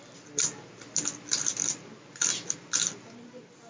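MF3RS Stickerless V1 3x3 speedcube being turned in quick bursts of plastic clicks: a single turn, a rapid run of turns, then two more short bursts, stopping after about three seconds.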